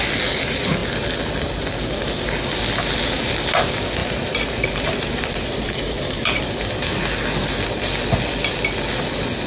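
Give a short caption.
Beef steak and vegetables sizzling steadily in a hot grill pan on a portable butane stove, with a few sharp clicks of metal tongs against the pan as vegetables are added.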